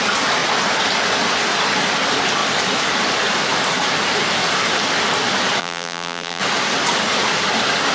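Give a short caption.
Steady rain falling on water and leaves, with faint scattered drop ticks.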